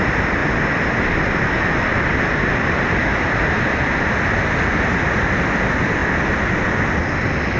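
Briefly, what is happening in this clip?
Whitewater of a steep mountain creek rushing over boulders and a small waterfall, a loud steady rush of water.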